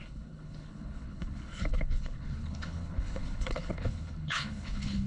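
Handling noise: a few sharp knocks and scrapes over a low steady rumble, cutting out briefly about five seconds in.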